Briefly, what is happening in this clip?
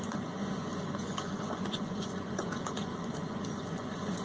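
Small scattered clicks and taps of a clear plastic tub and the rose chafer beetles in it being handled.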